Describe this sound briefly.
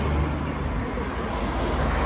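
Cars passing close on a dual carriageway.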